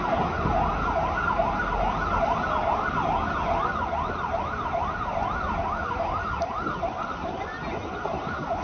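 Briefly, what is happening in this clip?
Emergency vehicle siren sounding a fast yelp.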